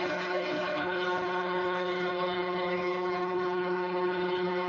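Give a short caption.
Several ship horns sounding together in one long, steady blast, the traditional whistle salute as a new ship is launched.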